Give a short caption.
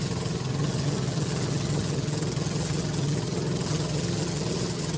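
A boat's engine running steadily at an even speed, a constant low hum with a hiss of wind and water over it.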